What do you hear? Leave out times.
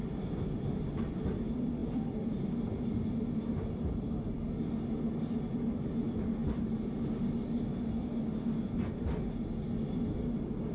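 Carris Remodelado heritage tram running, heard from inside the car as it climbs a steep grade: a steady electric motor hum over the rumble of the wheels on the rails, with a few sharp clicks from the track.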